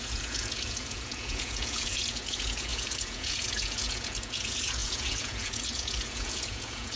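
Kitchen faucet running in a steady stream onto a striped bass as gloved hands rinse and rub it in the sink, the water splashing and spattering unevenly.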